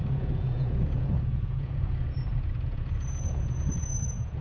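An SUV's engine running at low speed as it crawls over rocks, heard as a steady low rumble, with a thin high squeal lasting about a second and a half near the end.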